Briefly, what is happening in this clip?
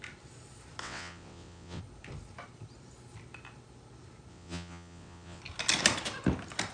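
Plastic toy tools clattering: a toy hammer knocking and tapping on plastic, in irregular bunches of clicks and knocks.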